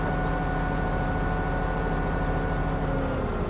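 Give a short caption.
Mobile crane's diesel engine running while the crane lowers a wooden mast.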